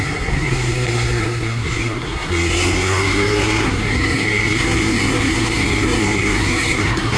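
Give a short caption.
Small motorcycle engine running at steady cruising revs.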